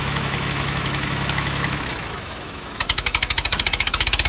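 Tractor diesel engines working under heavy load, pulling against each other. A steady drone dips briefly about two seconds in, then changes about a second later to loud, rapid, even exhaust pulses.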